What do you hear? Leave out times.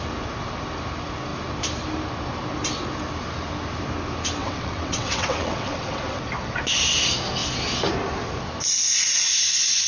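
Cooling-system pressure tester putting air into an engine's cooling system: a few faint clicks, a short hiss.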